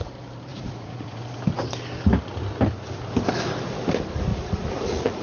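Irregular knocks, clicks and footsteps of someone moving about inside a sailboat's wooden cabin while handling the camera, over a low steady hum.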